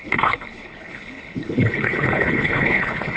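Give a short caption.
A scuba diver breathing through a regulator, heard underwater.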